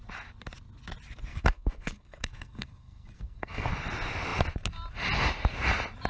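Handling noise on the camera: a run of sharp knocks and clicks, then two longer bursts of rustling and rubbing against the microphone.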